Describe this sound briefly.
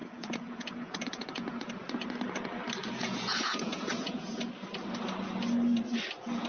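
Car interior sound: a quiet idle with scattered small clicks and rattles while stopped.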